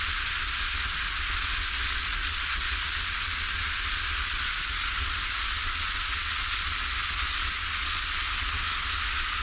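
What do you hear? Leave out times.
Steady, even hiss of cabin noise inside a light aircraft taxiing with its propeller turning, over a low rumble.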